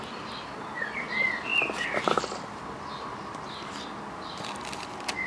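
A few short, high chirping calls from an animal, between about a half and two seconds in, over a faint steady background, with a couple of light knocks around halfway.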